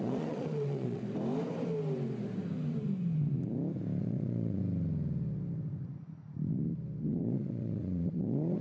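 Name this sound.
car exhaust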